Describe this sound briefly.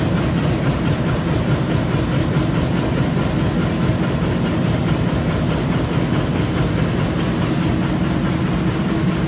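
Steady drone of running machinery, with a low hum running through it.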